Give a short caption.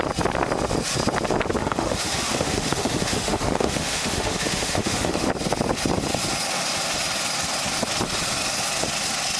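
A PAC 750XL's turboprop engine running with its propeller turning.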